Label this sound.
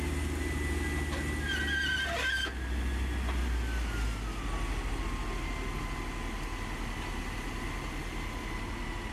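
compactor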